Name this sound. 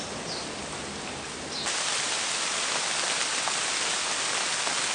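thunderstorm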